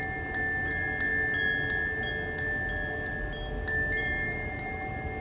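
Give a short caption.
Koshi chime, a bamboo-cased wind chime with tuned metal rods inside, swung so its clapper strikes the rods in quick, irregular tinkles over overlapping ringing tones.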